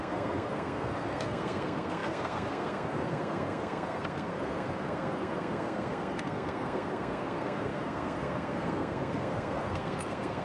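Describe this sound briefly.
Steady rushing noise of moving river water, with a few faint clicks scattered through it.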